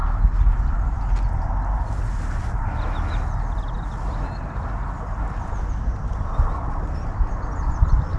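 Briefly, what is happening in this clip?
Steady low rumble and hiss of wind on the microphone, with quiet water movement as a pike is held by the tail in the shallows before swimming off.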